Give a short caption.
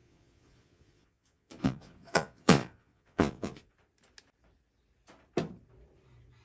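Aluminium pot lid and enamel bowls knocking and clinking as they are set down on a metal pot.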